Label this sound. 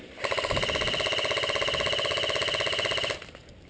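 airsoft gun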